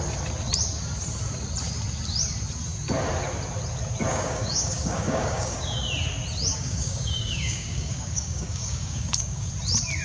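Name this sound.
birds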